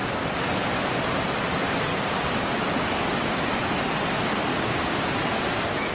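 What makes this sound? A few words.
waterfall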